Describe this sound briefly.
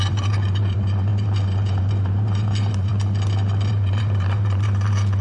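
Electric meat grinder running with a steady low hum while it grinds chocolate-coated ice cream bars fed into its hopper.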